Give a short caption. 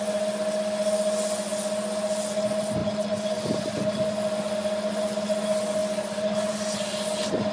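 Wood lathe running with a steady hum while sandpaper is held against a spinning wooden vase, rubbing it smooth.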